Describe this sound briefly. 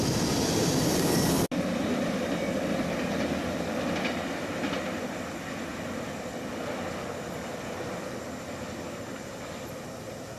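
Freight train cars rolling past close below, a loud steady rumble and rattle of wheels on the rails.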